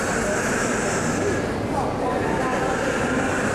Vilnius Art11 fair - walk through
short walkthrough international Vilnius Art11 fair
July 2011